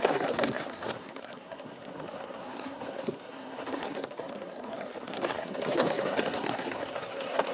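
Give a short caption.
2013 Norco Truax mountain bike descending a dirt and gravel trail at speed: tyres rolling over the ground with a steady rush, and many short rattles and knocks from the chain and frame over bumps.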